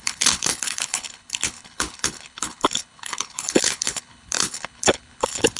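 Clear sticky tape being pulled off a dispenser roll in a quick run of short crackling rips as it is wrapped around the ball, thinning out near the end.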